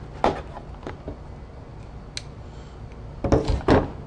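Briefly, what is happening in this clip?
Cardboard shipping box being opened by hand.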